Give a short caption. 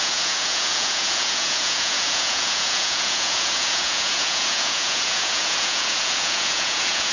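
Large waterfall cascading down a steep rock face: a loud, steady rush of falling water, hissy and unbroken throughout.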